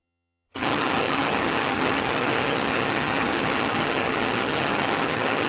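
Steady rush of a fast-flowing river, an even noise with no distinct events. The sound drops out to dead silence for about half a second just after the start, then resumes a little louder.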